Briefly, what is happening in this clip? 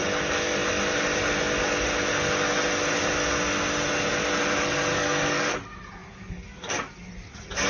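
Small portable electric pressure washer running steadily, its pump motor humming under the hiss of the water jet spraying a motorcycle.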